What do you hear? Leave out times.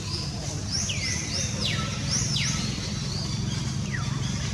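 Birds calling in the background with repeated short, high whistles that sweep downward in pitch, several in quick succession, over a steady low hum.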